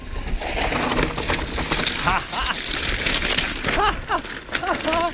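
Orbea Rallon mountain bike descending loose rocky scree: tyres crunching over stones and the bike clattering and rattling without a break. Short wordless voice sounds from the rider come several times in the second half.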